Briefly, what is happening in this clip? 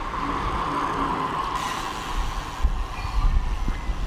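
Wind buffeting the microphone outdoors: an uneven, gusting low rumble over a steady background hiss.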